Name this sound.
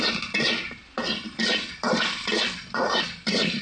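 spatula stirring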